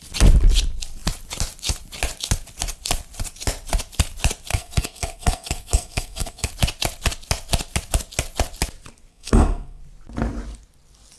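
Wet blue slime squeezed and worked between rubber-gloved hands: a fast, even run of sticky squelches, about five a second, then one louder squelch about nine seconds in and a few scattered ones after.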